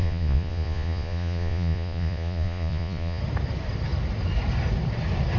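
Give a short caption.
Freight train's covered hopper cars rolling past, their steel wheels on the rail making a steady low rumble with a few faint clicks.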